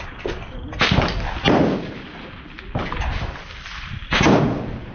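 25 Creedmoor rifle shots: sharp cracks about a second in and again just under two seconds in, and the loudest one near the end.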